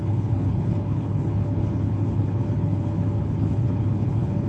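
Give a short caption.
Cabin noise of a Bombardier Dash 8 Q400 on approach: the steady drone of its Pratt & Whitney PW150A turboprops and six-bladed propellers, a deep propeller hum with a thin steady whine above it.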